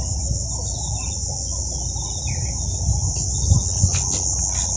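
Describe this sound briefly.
A continuous shrill insect trill, high-pitched and finely pulsing.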